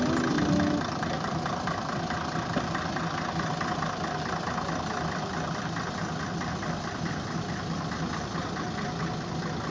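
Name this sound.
rail bus engine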